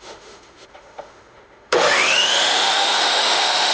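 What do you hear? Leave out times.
A sliding compound miter saw starts up with a rising whine.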